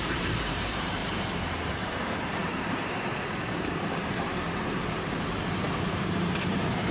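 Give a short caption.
Vehicle engine and tyre noise heard from inside the cab while driving.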